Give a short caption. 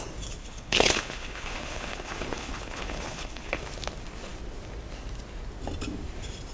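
Reformed gym chalk crushed and squeezed in bare hands: dry crumbling and crackling of powder and lumps.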